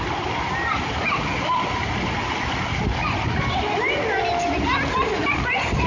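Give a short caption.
Plaza fountain jets splashing steadily, with voices and some children's chatter over the water.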